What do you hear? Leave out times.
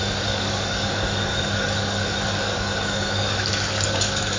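Small discs of jaggery rice-flour dough deep-frying in hot oil.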